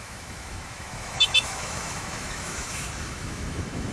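Two short horn beeps in quick succession about one and a half seconds in, over steady road traffic noise.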